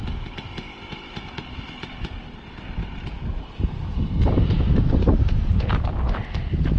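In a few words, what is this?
dirt bike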